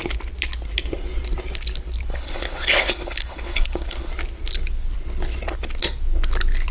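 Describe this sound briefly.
Close-miked eating of a crisp-fried, sauced chicken drumstick: irregular crunchy bites and chewing as the meat is bitten and pulled off the bone, with one sharper crack late on.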